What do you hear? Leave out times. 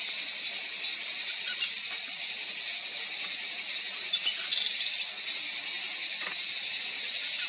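Steady high drone of forest insects.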